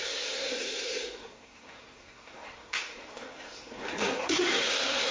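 Steam hissing that stops about a second in, then a few clicks, a clink of the glass kettle, and hot water poured from the glass kettle in a steady splashing stream for the last two seconds, for tea.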